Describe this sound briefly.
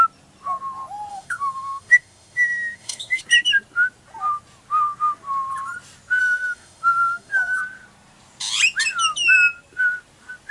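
Juvenile pied butcherbird singing: a run of short, clear, flute-like whistled notes, some sliding up or down in pitch.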